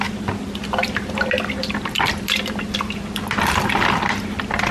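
Minestrone soup being ladled into a plastic zip-top freezer bag: repeated wet pours and drips, with small clicks of the ladle against the pot and bag. A faint steady hum runs underneath.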